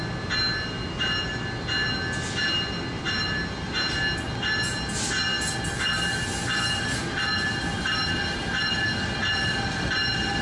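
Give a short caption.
Bombardier ALP45DP locomotive standing at the platform with a steady low rumble, with a few short hisses of air. Its bell rings briefly.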